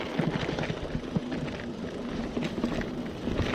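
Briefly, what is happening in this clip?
Giant Talon 3 mountain bike ridden fast down a dirt trail: knobby tyres rolling over dirt in a steady rumble, with frequent sharp clicks and knocks as the bike goes over bumps.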